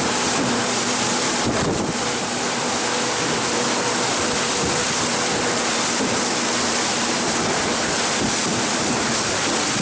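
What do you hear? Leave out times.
Wind buffeting the microphone over choppy water.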